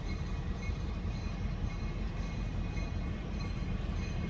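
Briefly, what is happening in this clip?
Diesel freight locomotive's engine running under load as it pulls its train slowly up a grade, a steady low rumble that grows gradually louder as it approaches, with a thin steady whine over it.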